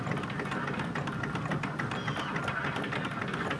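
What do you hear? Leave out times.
Kerosene-fired hot-air (Stirling) engine running a fan: a faint, fast, even clicking clatter from its crank and linkages, with a low steady hum underneath.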